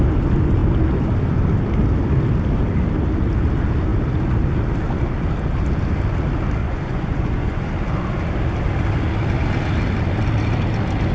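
Steady low rumble of an inland motor cargo ship passing under way, its diesel engine and the water along the hull.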